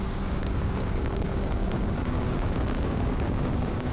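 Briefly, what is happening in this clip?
Heavy wind noise on the microphone over the steady drone of a 2005 Suzuki GSX-R600's inline-four engine at highway speed.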